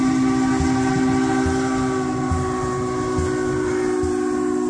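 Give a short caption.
Steam locomotive 1309, a C&O 2-6-6-2 Mallet, working hard up a grade with loud chuffing exhaust and hissing steam.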